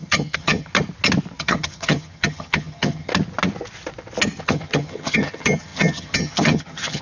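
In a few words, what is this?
kitchen knocks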